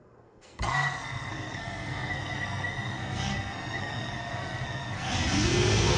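GEPRC CineLog35 cinewhoop's four brushless motors and ducted propellers spinning up suddenly about half a second in and running at a steady idle whine. Near the end the pitch rises and the sound grows louder as the throttle comes up for takeoff.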